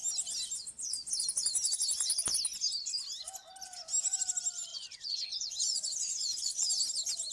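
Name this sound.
sunbird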